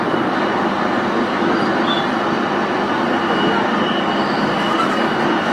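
Running noise heard from inside a JR East E233-series commuter train's motor car (MoHa E232) travelling at a steady pace: an even rumble of wheels on rail and car body, with no rise or fall in pitch.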